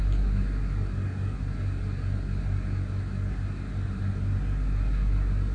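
A steady low hum with a faint, even background hiss.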